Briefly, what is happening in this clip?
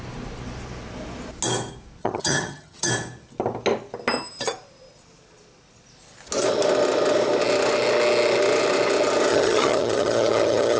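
A few sharp knocks.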